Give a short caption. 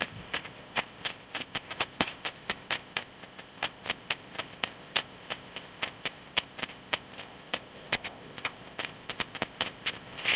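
Machetes hacking through ferns and undergrowth.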